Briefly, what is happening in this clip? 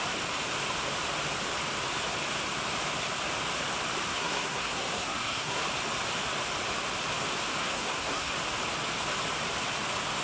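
Small woodland waterfall: several short cascades of a brook splashing over mossy rocks into a shallow pool, a steady even rush of water with no change in level.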